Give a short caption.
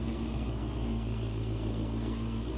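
The supercharged 6.4-litre (392) Hemi V8 of a Dodge Challenger idling loud and steady.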